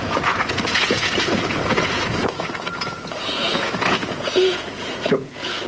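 Hand pick striking the rock face of an opal mine, irregular knocks with loose rock and earth crumbling and rattling down.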